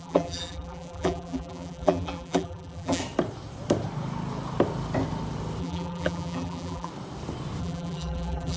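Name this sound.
knife chopping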